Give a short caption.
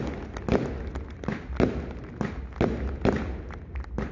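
Castillo fireworks.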